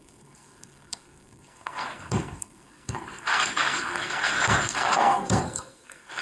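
Pink slime being pressed and squished with fingers and a white plastic tool, giving sticky squelching and small crackling clicks. It is almost silent at first and starts about one and a half seconds in, loudest from about three and a half to five and a half seconds in, with a couple of sharp clicks.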